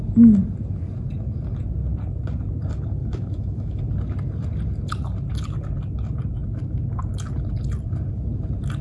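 Close-up chewing of a mouthful of cooked green vegetables, with many small crisp crunches and mouth clicks throughout. There is a short hummed vocal sound about half a second in.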